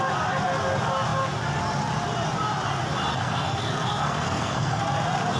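Many motorcycle engines running at low speed in slow traffic, under the many voices of a large crowd on the street.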